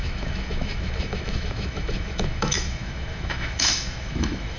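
A 2.5 mm hex driver turning the small mounting screws of a scope-wheel pointer: light ticking and scraping of metal on metal, with a couple of sharper clicks near two and a half seconds in and the loudest click about three and a half seconds in.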